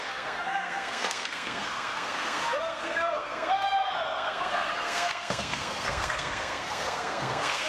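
Ice hockey play in an indoor rink: a steady wash of skates and sticks on the ice, with raised voices shouting around the middle and a sharp knock of a puck or stick a little past halfway.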